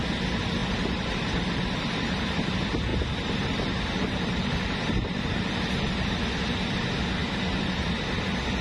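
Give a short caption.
Steady drone of a boat's engine running, with water from a deck hose spraying onto the deck.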